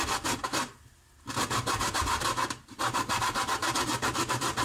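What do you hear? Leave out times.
A lemon being grated on a stainless-steel box grater.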